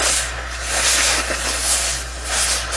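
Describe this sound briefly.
Cutting torch hissing as it melts through the rusted sheet steel of a Beetle heater channel.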